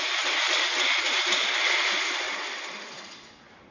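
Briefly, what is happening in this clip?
Paint brush spun in a pump-action brush and roller spinner inside a plastic five-gallon bucket, flinging water off the bristles against the bucket walls with a steady hissing whir.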